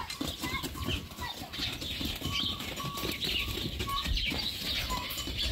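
Farmyard sounds: goats moving about the yard, with small birds chirping repeatedly and scattered light clicks.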